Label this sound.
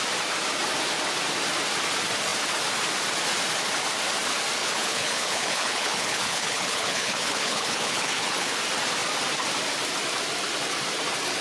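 rain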